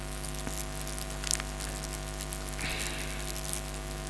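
Steady electrical mains hum on the recording, with a few faint clicks, likely keyboard or mouse, and a brief faint hiss about three seconds in.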